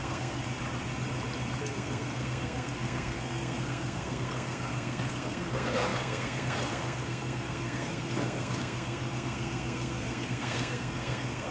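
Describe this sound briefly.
Water running steadily from a hose as a fish is rinsed on a cutting board.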